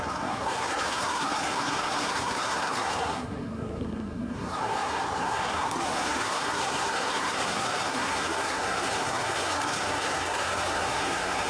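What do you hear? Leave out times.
Honda Rancher ATV's single-cylinder engine running steadily as the four-wheeler drives along pushing a snow plow.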